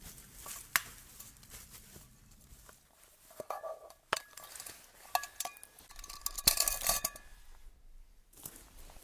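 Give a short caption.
Dry twigs and pine litter crackling and snapping, with scattered knocks of wood, as a dead pine log is hauled over rocky ground.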